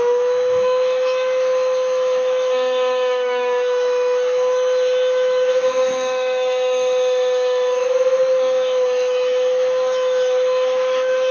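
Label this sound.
router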